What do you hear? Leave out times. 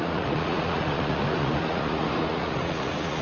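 Small mountain stream cascading over rocks into a pool: a steady rush of running water.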